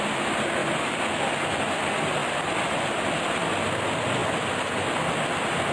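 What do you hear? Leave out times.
Steady, even rushing noise with no distinct knocks or pauses: exhibition-hall background mixed with O gauge model trains running on their track.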